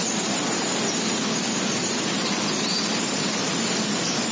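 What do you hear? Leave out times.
Outdoor ambience: a steady high-pitched hum, a few short chirps, and brief animal calls.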